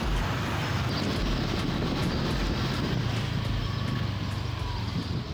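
Motorcycle riding along a town road: steady engine running under road and wind noise.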